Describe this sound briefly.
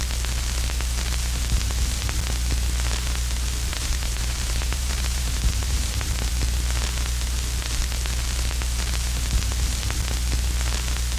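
Low, steady hum under a faint hiss, with scattered soft crackles.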